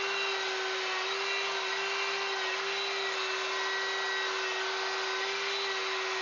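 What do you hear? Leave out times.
A bandsaw cutting thin 4 mm plywood, a steady run of blade noise with a few short breaks.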